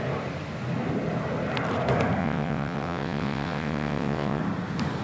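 German Shepherd chewing a raw chicken drumstick, with a few sharp cracks of the bone, over a steady rumble of wind on the microphone.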